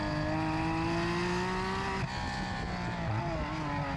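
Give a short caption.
Naturally aspirated 4.0-litre flat-six of a 991.2 Porsche 911 GT3 RS with modified headers, heard loud at the exhaust, driven hard on track. Its pitch climbs under acceleration, steps down at upshifts, and sags as the driver lifts.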